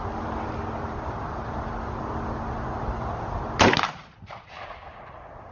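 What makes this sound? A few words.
rifle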